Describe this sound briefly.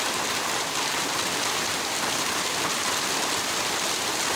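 Hail and heavy rain falling steadily in a dense, even downpour.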